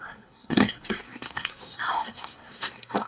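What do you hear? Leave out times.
Parcel being unpacked: plastic mailer packaging rustling and crackling as it is torn open and handled, with a few sharp knocks.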